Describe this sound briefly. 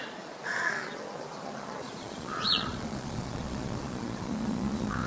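Rooks cawing from a rookery in the treetops.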